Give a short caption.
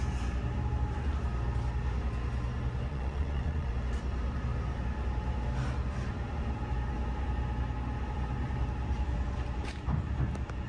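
Steady low rumble and hum of a large machine shop with machinery or ventilation running, with a few faint clanks now and then.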